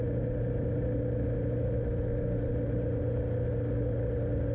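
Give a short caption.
A motor vehicle running at a steady speed: a constant engine hum that holds one pitch.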